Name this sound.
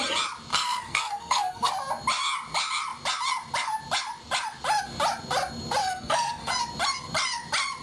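dog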